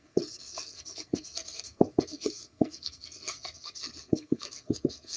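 Marker pen writing on a whiteboard: faint, irregular short squeaks and taps from the pen strokes.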